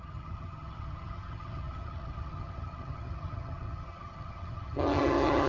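CSX freight train's diesel locomotive approaching, a low rumble that builds slowly. About five seconds in, its air horn sounds a chord of several notes.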